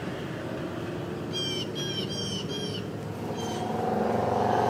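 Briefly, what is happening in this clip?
Touring motorcycles riding past one after another, their engines swelling and fading as each goes by, with a pickup truck passing among them.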